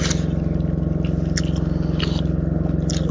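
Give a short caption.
Eating at a table: a spoon clinking and scraping in a soup bowl and chewing, heard as scattered short clicks over a steady low hum.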